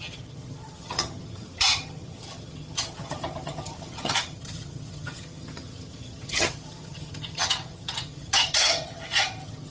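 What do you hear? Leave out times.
Bolts and hand tools clinking and knocking against the steel engine mounting plate and frame as an engine is bolted down: irregular metallic clinks with a few sharper clanks, over a steady low hum.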